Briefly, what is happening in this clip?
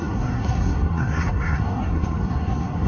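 Steady low rumble of a car's cabin as the car moves slowly.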